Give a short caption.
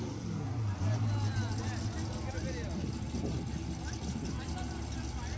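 A car engine running loudly.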